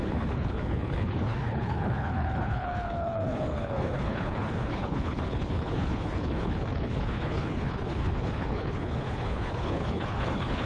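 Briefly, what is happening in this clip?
Steady, loud rush of wind buffeting the microphone during a fast zipline descent, with the ZipRider trolley running along its steel cable.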